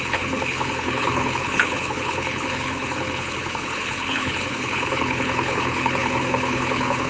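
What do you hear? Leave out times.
JCB backhoe loader's diesel engine running steadily as the machine works, with a few sharp metallic clanks from the bucket and arm.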